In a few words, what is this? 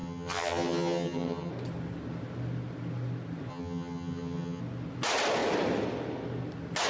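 gunshot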